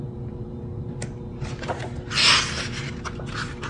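A page of a picture book being turned by hand: a brief papery swish about halfway through, with a faint click before it and small handling ticks after, over a low steady hum.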